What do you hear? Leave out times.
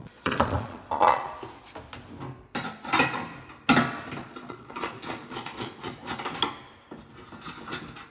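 Irregular clicks, knocks and scrapes of metal as a sheet-metal two-burner gas cooktop is turned over and handled, and a screwdriver works at its burner jets.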